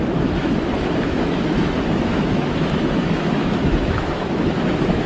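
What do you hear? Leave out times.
Steady rushing hiss of a steaming volcanic vent in a hydrothermal area, mixed with wind buffeting the microphone.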